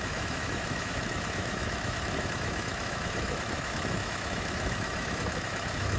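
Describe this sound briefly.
Diesel engine of a JLG 1255 telehandler idling steadily.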